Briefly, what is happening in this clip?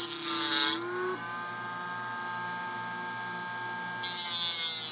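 A small electric power tool's motor spins up to a steady whine.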